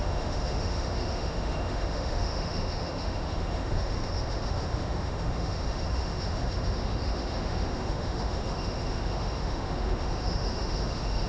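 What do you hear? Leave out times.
Insects chirping in rapid, even, high-pitched pulses without a break, over a steady low outdoor rumble. One sharp click late on.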